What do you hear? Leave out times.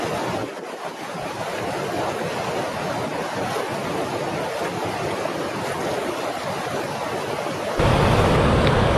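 Rushing water of a fast-flowing river running over rocks, a steady hiss.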